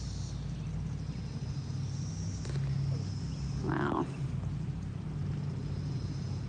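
Evening insects trilling outdoors: a steady high-pitched drone that comes and goes in stretches, over a low steady hum. A brief louder sound breaks in about three and a half seconds in.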